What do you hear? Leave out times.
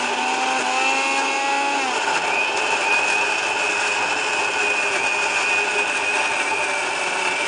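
Sahara mixer grinder's motor running at speed, grinding whole ginger and onion pieces into a paste without water.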